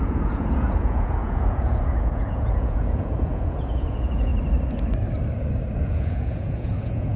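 Steady low rumble of wind buffeting the phone's microphone outdoors, with a short, fast bird trill heard twice, about halfway through and near the end.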